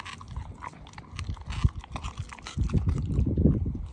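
German Shepherd chewing and crunching on raw deer meat, with a run of short clicks from teeth and a louder stretch of gnawing about three seconds in.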